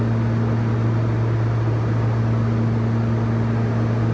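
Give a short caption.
Cockpit drone of a Beechcraft King Air 200's twin turboprop engines and propellers in steady cruise: a constant deep hum over an even rush of air.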